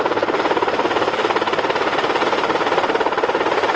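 Sikorsky VH-3D Sea King helicopter descending to land, its rotor beating in a fast, steady chop.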